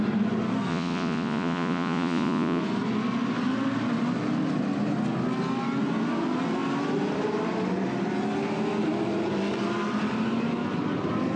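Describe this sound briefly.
A pack of race cars accelerating past together at the race start, many engines overlapping, each note rising through a gear, dropping at the shift and rising again.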